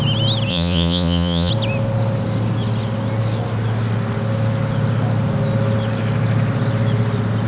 Pause Cellos
A circle of 24 wood and steel cello bodies and drums with extra long necks. each has one string.Distant cattle grid and Cumbrian sheep.